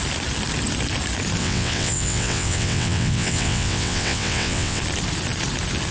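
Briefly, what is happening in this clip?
Steady rain: a fine, even hiss of falling rain with scattered sharper drop ticks.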